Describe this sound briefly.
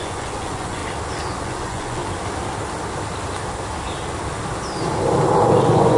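Outdoor ambience with a steady hiss and a few faint, short, high chirps of a small songbird.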